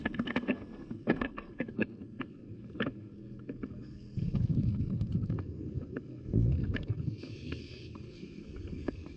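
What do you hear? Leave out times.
Scuba diver breathing through a regulator underwater: exhaled bubbles rumble out in four loud bursts, with fainter hissing inhalations between them and scattered sharp clicks throughout.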